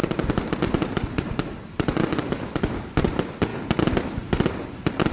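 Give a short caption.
Aerial fireworks display: a rapid, continuous barrage of shell bursts and crackling, easing briefly a few times.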